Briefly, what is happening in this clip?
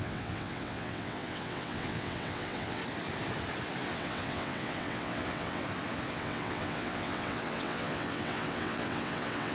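Rushing water of a small waterfall and stream cascading over rocks into a pool.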